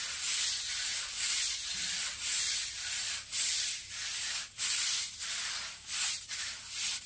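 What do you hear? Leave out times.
Stiff-bristled deck brush scrubbing a wet, soapy concrete patio in quick, even back-and-forth strokes, each stroke a bristly scratch.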